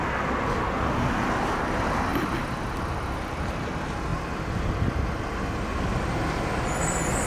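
Steady road traffic noise: a low, even rumble of passing vehicles, with a few brief high-pitched chirps near the end.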